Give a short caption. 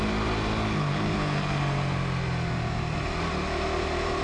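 Suzuki GSX-R150's 147cc single-cylinder engine running under way.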